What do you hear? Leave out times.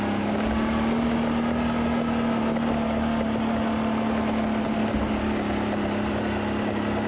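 Motor vehicle engine running steadily while driving.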